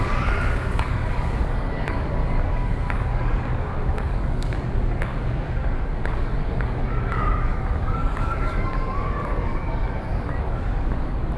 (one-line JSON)
{"title": "New Taipei City, Taiwan - At the station mall", "date": "2012-11-10 14:58:00", "latitude": "25.01", "longitude": "121.46", "altitude": "20", "timezone": "Asia/Taipei"}